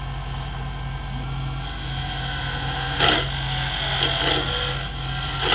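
Wen 3421 variable-speed benchtop wood lathe's motor running steadily, spinning a wooden blank while a turning chisel is pressed against it. The chisel scrapes and kicks on the blank, which is still out of round, loudest twice: about three seconds in and near the end.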